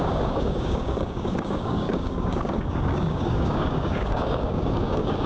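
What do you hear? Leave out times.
Loud wind rushing over the microphone and the rumble of a Bolt roller coaster car running fast along its track at full throttle.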